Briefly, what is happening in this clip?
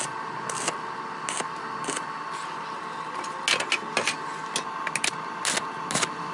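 Stick (shielded metal arc) welding of steel square tubing: the arc crackles and spits irregularly over a steady buzz, with sharp pops now and then.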